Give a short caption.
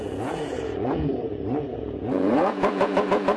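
Moto2 racing motorcycle's Honda CBR600RR-based four-cylinder four-stroke engine revved hard on a paddock stand through its racing exhaust. It holds steady high revs.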